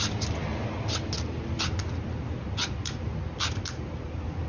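UST Sparkie fire starter struck repeatedly, its striker scraping down the ferrocerium rod to throw sparks onto tinder: about nine short, sharp scrapes, mostly in quick pairs.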